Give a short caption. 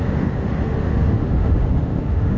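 Cruiser motorcycle under way: the engine running steadily over dense low road and wind noise.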